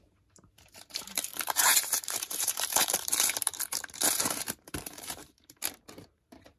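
Wrapper of a Topps baseball card pack being torn open and crinkled, a dense crackling rustle lasting about four seconds, followed by a few light clicks.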